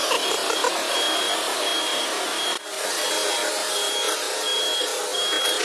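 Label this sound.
warning alarm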